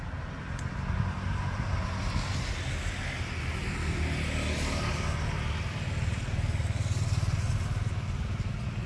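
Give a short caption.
Road traffic, mostly motorbikes, passing by in several swells that rise and fall over a constant low rumble.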